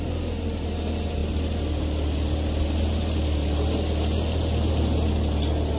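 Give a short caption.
Compact tractor engine idling.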